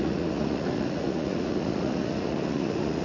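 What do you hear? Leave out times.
JCB backhoe loader's diesel engine running at a steady, even drone.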